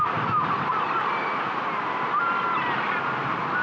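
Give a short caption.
A large flock of birds calling continuously in a dense, overlapping chorus of short honking and chattering calls, over a steady wash of sea on the rocks below.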